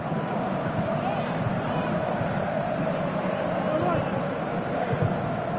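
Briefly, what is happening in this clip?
Pitch-side sound of a football match in an empty stadium: distant players' shouts and calls over a steady hum, with no crowd noise.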